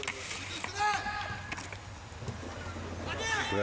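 A football kicked with a sharp double thud about a quarter second in, followed by players' voices calling faintly across the pitch.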